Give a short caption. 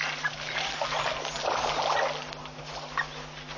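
African elephants drinking and jostling at a waterhole's edge.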